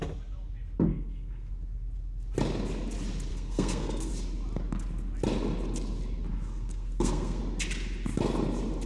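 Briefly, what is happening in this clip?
Tennis rally on an indoor hard court.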